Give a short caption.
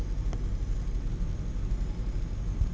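Piper Cherokee single-engine light plane's engine and propeller running steadily, a low drone heard inside the cockpit.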